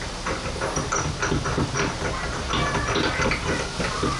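Irregular light clicks and taps of chrome spoke handles being handled and fitted into a gun safe's handle hub, metal on metal, at a few a second.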